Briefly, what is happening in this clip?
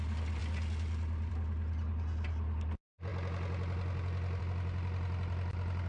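John Deere New Generation tractor engine running steadily while pulling a corn planter through the field.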